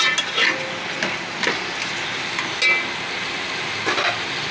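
A slotted metal spoon stirring chicken and potatoes in a metal pot, clattering and scraping against the pot loudly at first and then knocking it a handful of times, one with a short ring. Underneath, the oil sizzles steadily as the chicken fries.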